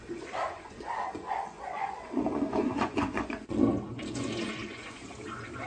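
Toilet being plunged: water sloshing and gurgling in the bowl. About two seconds in, the clog gives way and the bowl drains with a loud rushing gurgle, like a flush.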